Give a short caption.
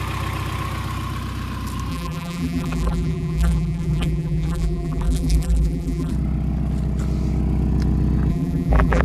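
1990 Mazda Miata's 1.6-litre four-cylinder engine idling steadily just after a cold start.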